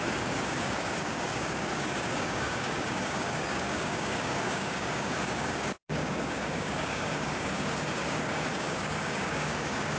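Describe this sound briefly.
Rice mill machinery running: a loud, steady, dense noise of milling machines and grain flowing through the plant.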